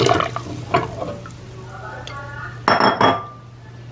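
Broth pouring into a non-stick pot, trailing off in the first half-second, followed about three seconds in by two or three sharp, ringing clanks of metal cookware being knocked together.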